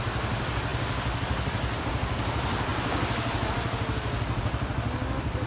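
A vehicle engine running with a steady, pulsing low rumble under a continuous rushing hiss, as a pickup truck drives through floodwater.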